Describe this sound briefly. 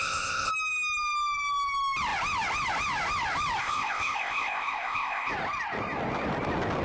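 Emergency vehicle siren wailing, rising and falling slowly.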